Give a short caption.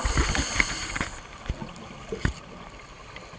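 A scuba diver breathing underwater through a regulator: about six breath cycles, each a short hissing inhalation, with exhaled bubbles gurgling between the breaths.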